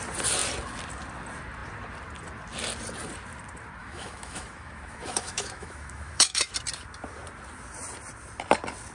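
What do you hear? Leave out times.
Scattered sharp clinks and knocks of gold-prospecting gear (metal pan, tools) being handled and set down on bedrock.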